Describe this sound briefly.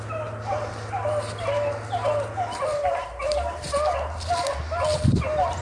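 A pack of beagles baying on a rabbit's track at a distance: a steady run of short yelping calls, running the line. Dry brush crackles close by.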